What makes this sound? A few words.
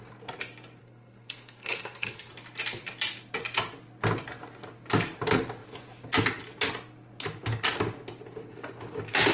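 rubbing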